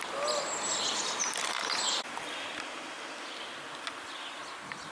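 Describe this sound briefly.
Outdoor street ambience with small birds chirping on and off.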